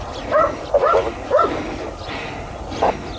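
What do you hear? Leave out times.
A dog barking.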